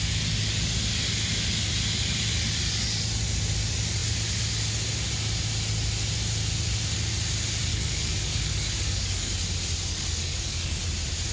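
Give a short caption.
Light aircraft engine and propeller droning steadily, heard from inside the cockpit in flight, with a low hum under a constant rush of air noise.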